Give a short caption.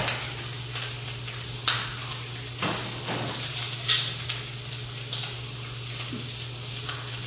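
Bone-in chicken breast searing in a sauté pan: a steady sizzle with scattered sharp pops and crackles.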